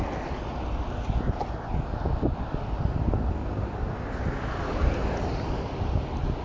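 Wind rumbling on the microphone of a moving road bicycle, with road traffic running alongside. A motor vehicle passes in the next lane about four and a half seconds in.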